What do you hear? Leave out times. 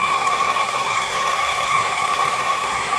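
Mini lathe running at a steady speed with a steady whine, turning a cue tip while a pivoting tip-shaper cutter is swung across it to shape the tip.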